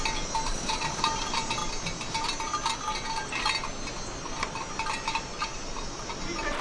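Countryside ambience: small metal bells clinking irregularly, like those on grazing livestock, over a steady high insect buzz. A few short chirps come in near the end.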